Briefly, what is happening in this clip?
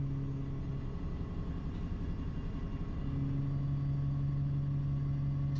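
Service bus running, heard from inside the passenger cabin.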